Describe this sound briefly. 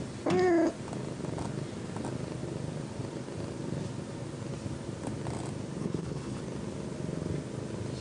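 A domestic cat purring steadily.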